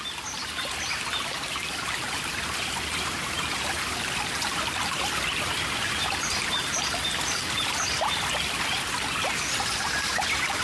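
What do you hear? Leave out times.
Running water of a stream trickling steadily.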